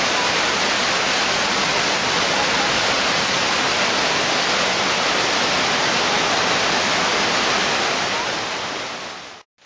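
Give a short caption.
Steady rush of whitewater pouring over the falls and rapids of the Potomac River at Great Falls, a dense even hiss.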